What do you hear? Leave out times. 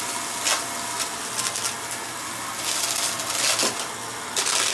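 Upright vacuum cleaner running on carpet, pushed back and forth so its sound swells and eases.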